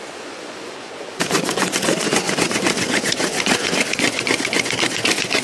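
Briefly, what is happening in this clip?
Stone-tipped hand drill spun between the palms, its stone point grinding into bone: a rapid scratchy rasp in two long bouts with a pause between.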